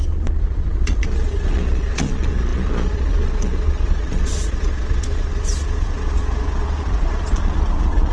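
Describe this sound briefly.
A steady heavy engine drone runs throughout, with scattered metallic clanks and two short hisses of air as the coiled air line and couplings are connected between the units.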